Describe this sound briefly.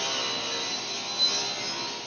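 Table saw with its blade tilted for a bevel, ripping a pine board lengthwise: the motor's steady whine runs under the cutting noise.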